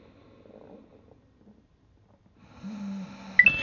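A man snoring while nodding off: faint breathing at first, then a drawn-out snore near the end, broken by a sharp click just before he wakes.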